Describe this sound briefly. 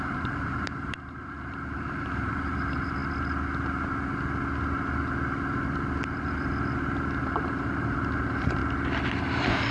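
Steady drone of a motorboat engine running.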